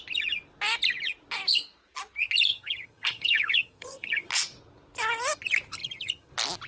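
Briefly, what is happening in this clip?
A male budgerigar chattering, with a quick string of short chirps, buzzy warbles and sharp high calls broken by brief pauses.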